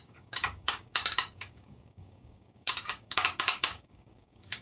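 Metal spoon scraping and clinking against a small glass jar while scooping out mustard. It comes in two runs of quick scrapes and clicks, then a single click near the end.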